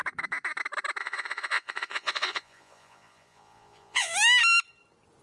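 Waterfowl calling: a fast run of chattering notes for about two and a half seconds, then after a pause one loud two-part honk about four seconds in.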